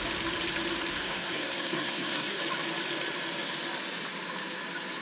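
Kitchen faucet running a steady stream into a stainless steel sink and down the drain, with a faint steady hum under the water that fades out about halfway. The tap is run to test the drain just cleared with a drain snake.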